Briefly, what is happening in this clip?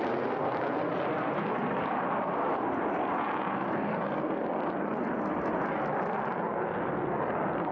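Lockheed F-35A Lightning II fighter jet passing overhead, its single Pratt & Whitney F135 turbofan engine giving a loud, steady jet roar.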